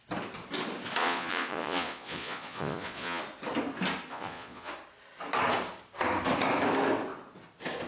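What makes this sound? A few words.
cardboard box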